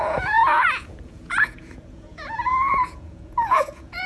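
Newborn baby fussing: several short, wavering whimpering cries, with a longer held cry about two and a half seconds in.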